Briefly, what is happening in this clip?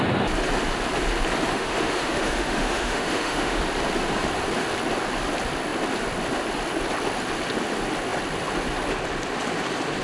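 Water churning and splashing as a herd of water buffalo wades through a river: a steady rushing noise.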